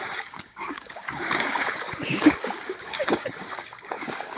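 Water splashing and sloshing as a dog wades through a shallow stream with a stick in its mouth, irregular splashes throughout, the loudest about halfway through.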